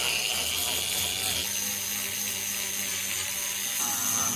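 Angle grinder running steadily as it grinds out fiberglass along the boat's transom; its tone changes about one and a half seconds in.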